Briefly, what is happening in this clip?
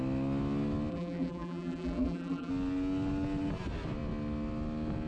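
125cc motorcycle engine running under way, with wind rushing over the action camera's microphone.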